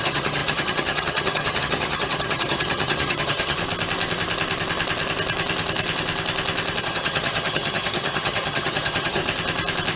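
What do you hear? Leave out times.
Small tea-light-fired model Stirling hot-air engine running at a steady speed, its linkages and flywheel making a rapid, even clatter of mechanical ticks.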